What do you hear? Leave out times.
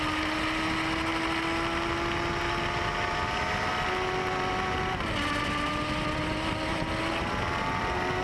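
Triumph Speed Four's 599 cc inline-four engine running hard, recorded onboard.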